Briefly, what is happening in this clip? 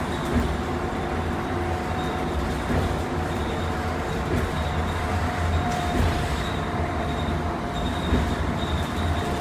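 Interior of a 2019 Nova Bus LFS city bus under way: steady engine and road rumble with a whine that slowly rises and falls with speed, a faint high steady tone, and occasional light rattles.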